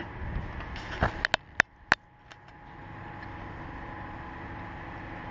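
Wind noise on the microphone, with a quick run of sharp clicks and taps about one to two seconds in. After that comes a quieter, steady hiss.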